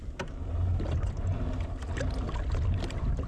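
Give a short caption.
Wind buffeting the microphone over water lapping against a kayak's hull, with scattered light knocks.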